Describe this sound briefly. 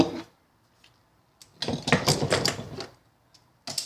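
Steel F-clamps clanking and rattling as they are set one after another into the slots of a wooden rack: about a dozen separate bursts of metal clatter and knocks on wood, with short pauses between them.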